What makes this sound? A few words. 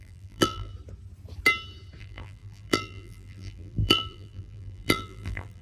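badminton racket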